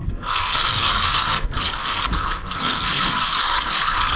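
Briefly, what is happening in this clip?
PENN fishing reel being cranked fast under the load of a hooked fish.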